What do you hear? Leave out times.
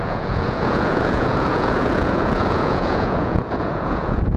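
Airflow buffeting the camera microphone during a tandem paraglider flight: loud, gusting wind rush that swells and fades.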